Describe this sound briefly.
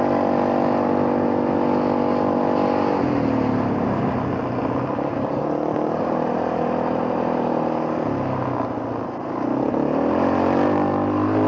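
Quad (ATV) engine heard from on board while riding. Its pitch rises and falls as the throttle opens and closes, with steady stretches in between.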